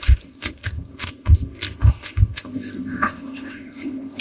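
Hands pressing and patting a folded, filled tortilla on a wooden board: a run of soft taps and crinkles with dull thumps, about three a second, stopping after nearly three seconds, then one sharper click near the end.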